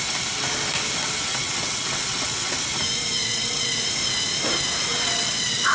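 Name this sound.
toy robot motor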